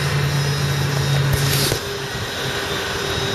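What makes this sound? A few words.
tram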